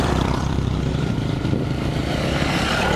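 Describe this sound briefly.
Trail motorcycles riding past on a dirt track one after another. Their engines rise and fall as each bike approaches, revs and goes by.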